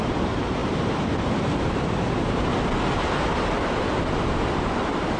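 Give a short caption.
Ocean surf breaking and washing up a sandy beach, a steady rush of waves, with wind on the microphone.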